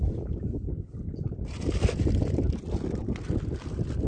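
Wind rumbling on the microphone, with water splashing as a gill net is pulled up by hand beside a small boat; the splashing is loudest for about a second, around two seconds in.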